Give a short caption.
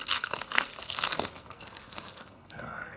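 Foil booster-pack wrappers crinkling and tearing as Pokémon trading-card packs are opened, in many quick crackles.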